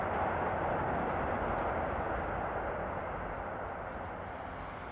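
Airbus A380 jet noise during its landing rollout: a steady rushing roar from its four Rolls-Royce Trent 900 engines that fades as the airliner slows and moves away down the runway.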